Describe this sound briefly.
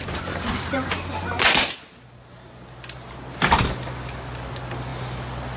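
Pneumatic nail gun firing nails into the wooden shelf frame.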